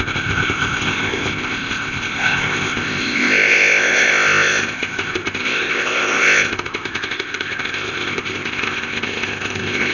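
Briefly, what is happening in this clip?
Vintage 350-class motocross motorcycle engine heard from on board, revving up and dropping back over and over as it is ridden round the track.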